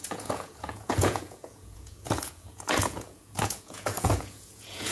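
Boxed cosmetic gift kits being handled and set down: a series of about five light knocks, with some crinkling of packaging.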